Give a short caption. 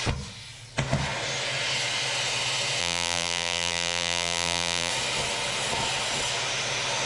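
Oxy-fuel cutting torch hissing steadily as it burns through steel suspension bracket metal.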